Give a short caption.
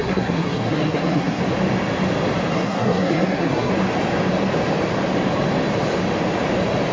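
Empty coal train of aluminium gondolas rolling past close by: a loud, steady rolling noise of steel wheels on rail.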